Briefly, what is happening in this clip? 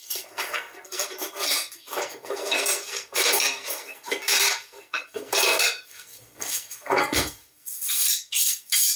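Groceries being unpacked and handled on a kitchen counter: plastic packaging rustling, and packs and containers knocking and clattering as they are picked up and set down, in an irregular stream.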